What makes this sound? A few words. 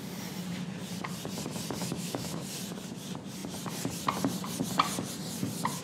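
whiteboard eraser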